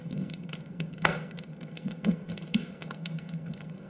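Wood fire crackling in an open wood stove, with split firewood knocking against the burning logs as pieces are set into the firebox; the loudest knock comes about a second in, another near three seconds.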